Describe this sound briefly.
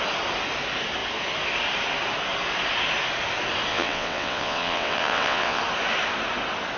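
Jet engines of an Airbus A320 airliner at takeoff power as it lifts off and climbs away.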